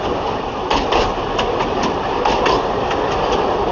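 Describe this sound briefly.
Wheels of a narrow-gauge railway coach clicking over the rail joints, heard from under the running car: sharp clicks, mostly in close pairs, over a steady rolling rumble. The clicks come closer together and the rumble grows louder as the train gathers speed.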